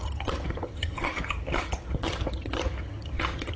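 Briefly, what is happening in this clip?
Frozen passion-fruit ice being bitten and chewed close to the microphone: a continuous run of sharp, crisp crunches and cracks as the pieces break up between the teeth.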